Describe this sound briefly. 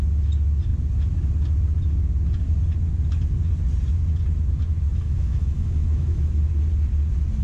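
Steady low rumble throughout, with a few faint metallic clicks from lug nuts being threaded onto the wheel studs by hand.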